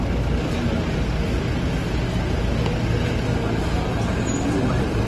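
A steady low rumble with faint background voices of people talking.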